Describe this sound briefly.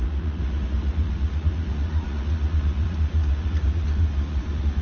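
Low, steady rumble of urban outdoor background noise, with no clear single event.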